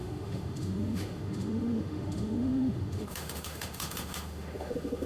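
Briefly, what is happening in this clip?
Domestic pigeons cooing over and over in low, swelling calls.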